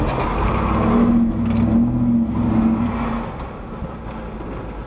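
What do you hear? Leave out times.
Car driving at highway speed, heard from inside the cabin: a steady engine hum and tyre and road noise.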